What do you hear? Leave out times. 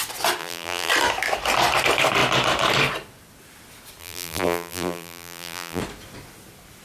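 Hands handling the kit's small hard items and packaging.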